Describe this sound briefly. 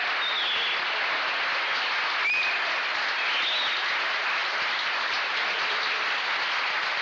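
Audience applauding after a brass quartet's number.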